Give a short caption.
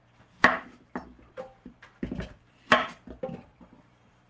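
Chef's knife chopping through a yellow squash onto a wooden cutting board.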